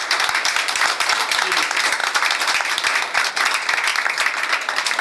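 Crowd applauding, many hands clapping densely, with voices mixed in.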